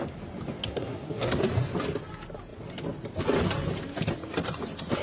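Vehicle engine noise heard from inside a police cruiser, with irregular knocks and clatter.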